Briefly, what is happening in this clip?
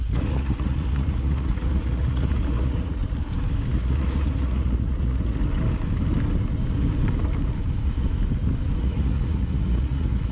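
Steady wind buffeting on a chest-mounted GoPro Session 5's microphone, with a loud low rumble from a mountain bike rolling quickly downhill over a dirt trail.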